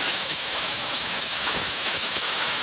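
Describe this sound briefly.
Laser cutting machine's cutting head blowing a steady hiss of assist gas while it cuts sheet steel.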